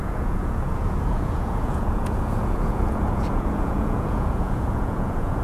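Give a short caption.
Steady low rumble of wind noise buffeting the microphone, even throughout with no distinct events.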